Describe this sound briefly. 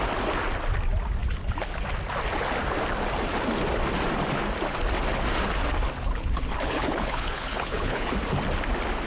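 Wind buffeting the microphone over the rush of water along a sailing yacht's hull as it sails.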